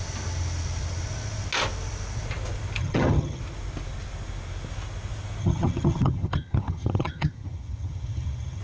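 Two sharp metal clanks at a grill, about two and three seconds in, the second and louder one as the grill lid is shut, over a low steady hum. From about six seconds a quick run of knocks and rattles as the camera is picked up and handled.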